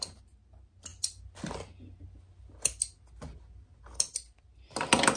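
Short, scattered rustles and clicks as a cork-and-fabric mini backpack is handled at a sewing machine and lifted off it, with a longer, louder rustle near the end.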